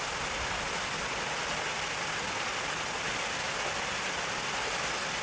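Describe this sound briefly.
Steady rushing noise, even across all pitches.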